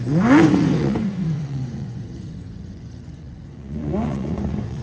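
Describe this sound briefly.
A car engine idling steadily, revved in short blips that climb and fall back.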